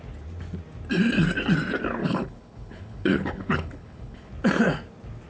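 A man burps loudly for over a second just after drinking, then makes two short throaty sounds like coughs or throat-clearing.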